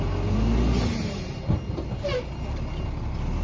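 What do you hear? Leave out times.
Mack LE garbage truck's diesel engine revving up and down.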